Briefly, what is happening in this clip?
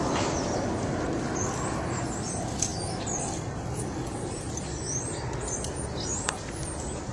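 Small birds chirping repeatedly over a steady outdoor background noise.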